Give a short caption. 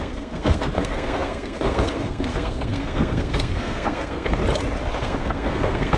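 Mountain bike descending a dirt singletrack, heard from a helmet camera: wind buffeting the microphone over the rush of tyres on dirt, with frequent short clicks and knocks as the bike rattles over bumps.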